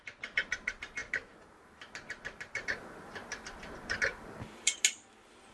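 Knife chopping onion on a cutting board: quick, even taps of the blade on the board in short runs, with brief pauses between them.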